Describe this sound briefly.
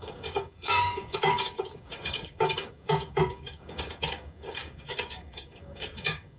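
Irregular metal clicks and clinks of a washer and nut being worked by hand onto a bolt through a steel log-catcher bracket.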